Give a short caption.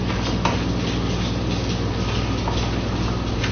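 Spatula stirring and scraping a cheese and ground beef mixture in a plastic bowl: a few faint scrapes and clicks over a steady low hum.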